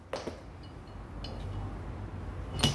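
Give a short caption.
A steel woodworking cutter and its paper-and-plastic packet being handled on an MDF worktop: a few sharp clinks and knocks as the metal is set down.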